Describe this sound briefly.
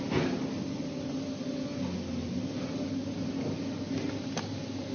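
A steady droning hum from a motor running in the background, with a few short metallic clinks and knocks as heavy transmission gears are handled in an open gearbox case.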